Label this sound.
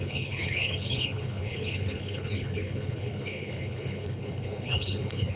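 birds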